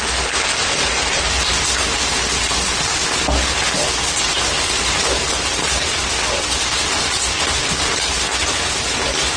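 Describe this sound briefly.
Fried rice sizzling on a hot electric grill plate, a steady hiss with scattered crackles and pops as the rice crisps into a crust (nurungji).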